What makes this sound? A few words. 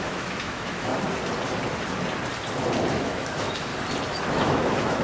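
rain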